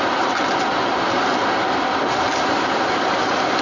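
Steady hiss of the car's cabin while it creeps forward at low speed, with a few faint clicks.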